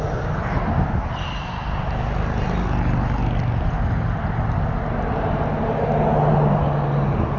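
Strong wind buffeting the camera microphone, a dense low rumble, with a steady low engine drone underneath that grows louder near the end.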